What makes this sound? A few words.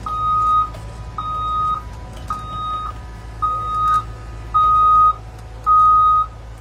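backup alarm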